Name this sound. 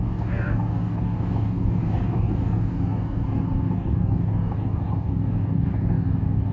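car engine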